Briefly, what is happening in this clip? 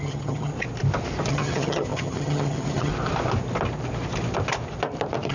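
Irregular clicks, knocks and rattles of plastic PEX tubing and a plastic water-line tee being handled and worked loose.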